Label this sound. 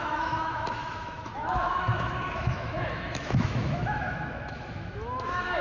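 badminton rally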